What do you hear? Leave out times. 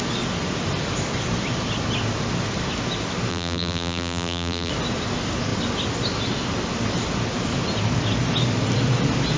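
Outdoor yard ambience: a steady low rumble with birds chirping in the background and a faint high chirp repeating evenly.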